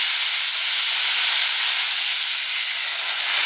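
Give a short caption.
C61 2 steam locomotive blowing steam from its cylinder drain cocks: a loud, steady hiss with no exhaust beats.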